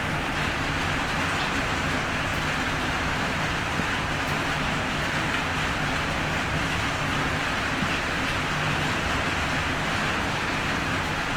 Sound effects > Natural elements and explosions
250723 235811 PH Strong rain on small backyard and metallic roof
Strong rain on small backyard and metallic roof (loopable). Recorded in July 2025 with a Zoom H6essential (built-in XY microphones). Fade in/out applied in Audacity.
atmosphere, downpour, white-noise, roof, dripping, backyard, rainy, Philippines, night, rainfall, metallic, relaxing, ambience, loopable, raining, cement